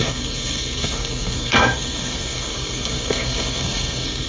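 Chopped bell peppers and green onion sautéing in butter in a hot skillet, sizzling steadily. One short, louder knock comes about one and a half seconds in.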